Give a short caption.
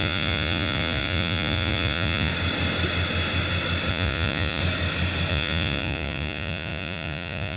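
Land Rover's four-cylinder petrol engine starting at once and running at a steady fast idle.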